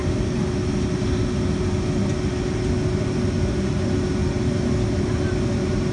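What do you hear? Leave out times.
Cabin noise of a Boeing 757-200 taxiing with its engines at idle: a steady low rumble with a steady hum over it.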